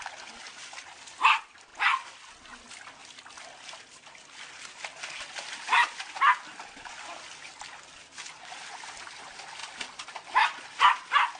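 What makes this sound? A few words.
dog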